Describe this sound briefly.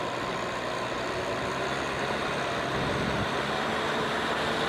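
Kubota M6040SU tractor's four-cylinder diesel engine running under load while pulling a rotary cultivator through deep paddy mud.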